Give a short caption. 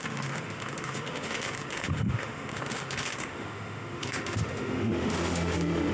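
Handling noise from a Daiwa Emblem Z 3500i spinning reel: scattered light clicks and crinkly rustles.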